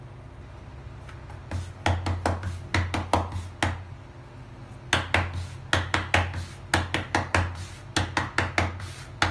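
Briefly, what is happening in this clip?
Hands patting a ball of jowar (sorghum) dough flat into a thin round bhakri on a floured counter.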